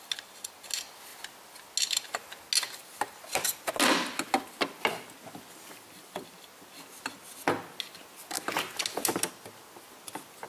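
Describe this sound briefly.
Audi A6 wiper linkage assembly, an aluminium frame with linkage rods, being worked into place in the scuttle by hand. It gives irregular metallic clicks, knocks and light scrapes.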